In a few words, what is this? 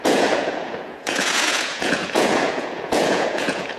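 firework cake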